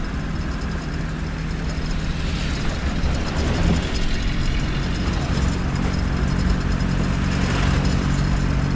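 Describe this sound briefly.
Jeep engine running with road noise, heard from inside the cabin while driving. It is steady.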